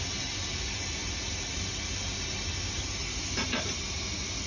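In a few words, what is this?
air purge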